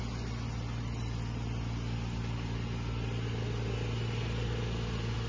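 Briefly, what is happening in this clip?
Mini excavator's diesel engine running steadily under load, its hydraulics working the boom and tracks as the machine climbs onto a pickup truck bed.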